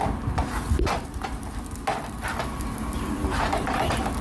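Plastic spatula scraping and pushing scrambled eggs around a nonstick skillet, the eggs sizzling, with a sharp knock of the spatula against the pan about a second in.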